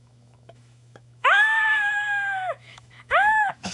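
A person's voice screaming twice: one high-pitched scream held for over a second, then a shorter one that rises and falls. A few faint clicks come before them.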